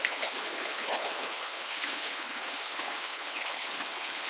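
Steady rain falling into a puddle and onto wet ground, with a few distinct drops ticking out above the patter.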